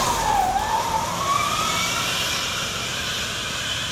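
Heavy box truck driving off along the road, with a high whine that dips briefly and then climbs steadily in pitch as it pulls away, over tyre and road noise.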